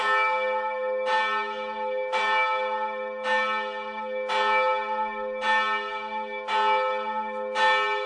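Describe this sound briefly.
Large bronze church bell ringing.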